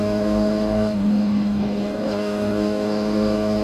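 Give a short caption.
2013 BMW S1000RR's inline-four engine, de-catted with a Competition Werkes exhaust, heard from on board while riding. The note steps up and down repeatedly with the throttle and gear changes.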